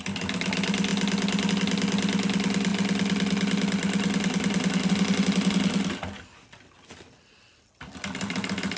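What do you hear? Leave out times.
Juki industrial sewing machine stitching webbing onto sailcloth in three runs of rapid, even stitches over a steady motor hum, with brief stops between.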